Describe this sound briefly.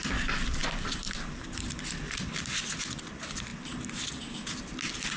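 Coloured origami paper crinkling and rustling as it is folded and creased by hand.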